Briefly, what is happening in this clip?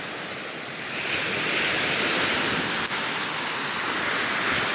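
Small sea waves washing onto a sandy beach, the surf swelling and easing in slow surges, with wind on the microphone.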